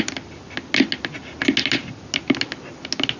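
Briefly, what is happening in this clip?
Long acrylic fingernails tapping on a hard, glossy plastic face mask.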